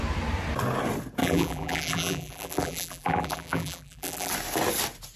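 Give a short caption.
Wrapping paper rustling and a cardboard shoe box being handled as a pair of shoes is unpacked.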